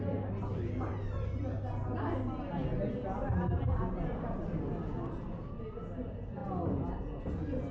Busy Lunchtime, Malvern, UK
Happy customers in a busy cafe at lunchtime.
4 September 2022, 12:39